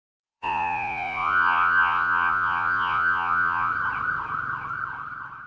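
Police car siren starting abruptly about half a second in with a falling wail, then switching to a fast yelp, its pitch sweeping up and down about two to three times a second over low road rumble. It fades steadily as the car goes past and cuts off at the end.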